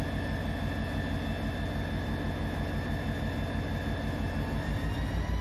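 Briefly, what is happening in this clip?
EMD SD40-2 locomotive's turbocharged two-stroke V16 diesel running under load.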